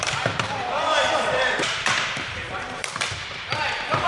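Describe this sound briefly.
Ball hockey play on a hardwood gym floor: a run of sharp knocks from sticks clacking together and striking the ball, echoing in the hall. Players' voices call out several times, louder at moments through the play.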